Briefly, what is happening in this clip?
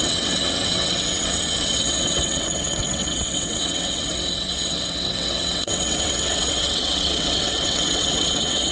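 Bench grinder wheel grinding the edge of an old rusty hatchet.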